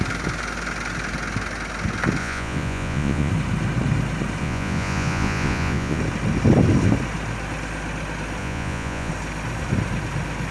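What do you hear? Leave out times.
Hino Dutro dump truck's diesel engine running while the hydraulic hoist tips the loaded bed.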